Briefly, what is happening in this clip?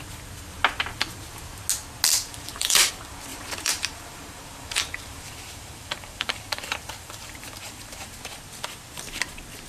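Plastic bottle of tire sealant being handled and its cap worked open: a scatter of sharp clicks and plastic crackles.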